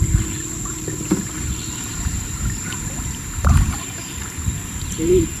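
Canoe being paddled on calm water: soft paddle strokes and scattered low knocks of the paddle against the canoe, the loudest about three and a half seconds in.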